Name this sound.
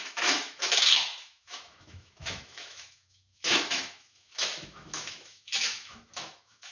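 duct tape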